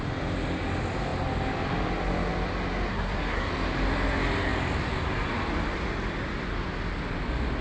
Beitou - Street corner
Street corner, Sony PCM D50 + Soundman OKM II
Beitou District, Taipei City, Taiwan